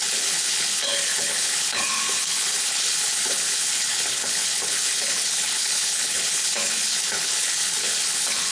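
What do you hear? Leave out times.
Tomato and onion masala sizzling in oil in a stainless steel wok, with a wooden spatula stirring and scraping through it and knocking now and then against the pan.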